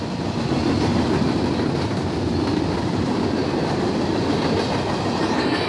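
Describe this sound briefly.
CSX freight train passing close by at speed.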